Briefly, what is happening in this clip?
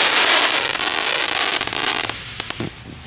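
Daytime fireworks going off.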